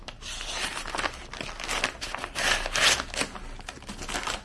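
Brown paper shipping bag being cut open with scissors, the paper rustling and crinkling, loudest about three seconds in.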